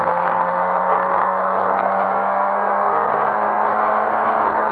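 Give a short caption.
Suzuki GSX-R1000 K7's inline-four engine at speed on track, under heavy wind rush on the microphone.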